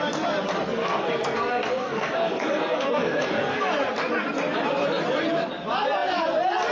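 Many men's voices talking and shouting over one another as players and onlookers celebrate a goal, growing louder near the end.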